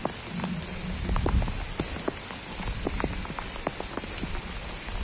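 Light rain falling on foliage: a steady hiss with scattered drops tapping irregularly.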